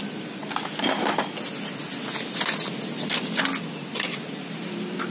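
Cardboard box and paper inserts being handled: a handful of short, irregular rustles and taps.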